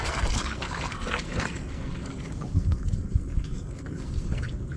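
Shallow seawater lapping and trickling around a boat's stern and outboard lower unit, busiest in the first couple of seconds, over a steady low rumble.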